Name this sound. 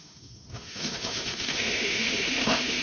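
water tap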